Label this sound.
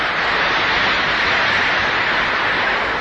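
rushing noise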